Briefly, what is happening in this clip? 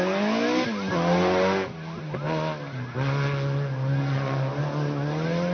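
Engine of a classic Mini-bodied rally car revving hard and changing pitch as it drives a tarmac stage, with rises and drops through gear changes.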